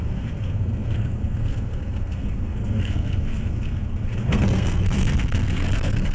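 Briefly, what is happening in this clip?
Cabin sound of a Hyundai New Super Aerocity city bus on the move: steady engine and road noise. Louder bursts of rattling come through several times.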